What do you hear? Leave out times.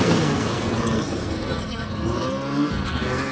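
Snowmobile engine running hard as the sled skims across open water.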